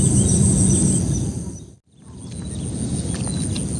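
Insects trilling steadily at a high pitch over a low background rumble; the sound fades out to silence for a moment about two seconds in, then fades back in.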